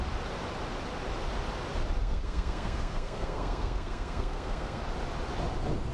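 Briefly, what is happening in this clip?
Wind buffeting the microphone over a steady rush of sea water, with the low rumble of the wind the loudest part throughout.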